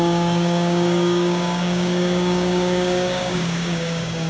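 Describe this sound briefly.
Nissan Skyline GT-R R32's RB26 twin-turbo straight-six running on a chassis dyno: held at steady revs.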